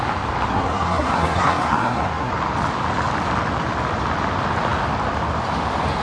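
City street traffic: a steady hum of cars driving over a cobblestone road, with a low rumble underneath.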